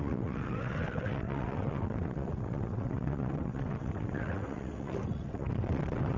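Steady wind noise buffeting a phone's microphone from riding on a moving scooter, with the scooter's road noise underneath.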